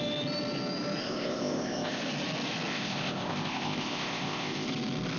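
Jet aircraft engine: a steady rushing jet roar, with a high whine that climbs in pitch over the first two seconds.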